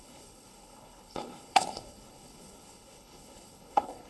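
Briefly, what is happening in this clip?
Padel ball struck by rackets in play.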